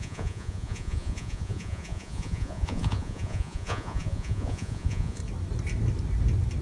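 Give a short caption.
Wood fire burning in a fireplace, the log giving off faint, irregular crackles and pops over a low steady rumble.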